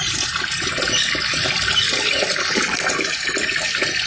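Low, steady sound of trickling water in a garden pond, with many faint small ticks and splashes.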